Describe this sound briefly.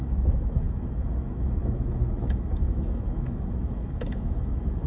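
Steady road and engine rumble inside a moving car's cabin.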